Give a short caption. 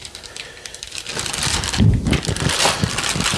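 Plastic zip-top bag crinkling and rustling as it is handled and tipped out, marinated pork ribs sliding from it into a glass bowl.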